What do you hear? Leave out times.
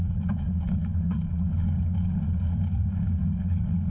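Steady low rumble of wind and motion buffeting a moving camera's microphone, with faint scattered clicks and rattles.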